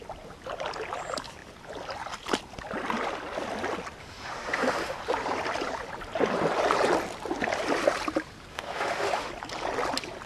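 Someone wading through a shallow mountain creek, the water sloshing and splashing around the legs with each step, about once a second.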